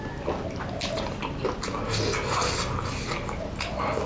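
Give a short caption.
Close-miked eating sounds: biting and chewing a large beef meatball (bakso) in spicy broth, with many short wet mouth clicks and a few louder slurps along the way.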